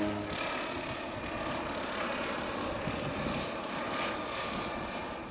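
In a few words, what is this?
aircraft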